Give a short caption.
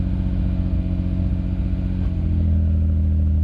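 Nissan Skyline R33 GT-R's RB26DETT twin-turbo straight-six idling at the exhaust tip. It is running evenly with no stumbling after sitting unused for a long time.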